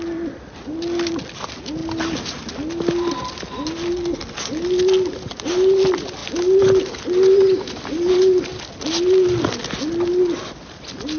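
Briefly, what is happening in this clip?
A pigeon cooing.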